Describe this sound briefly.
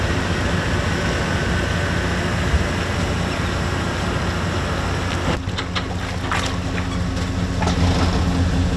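Tow vehicle's engine running at a steady idle, a continuous low hum, while the boat trailer is backed down the ramp.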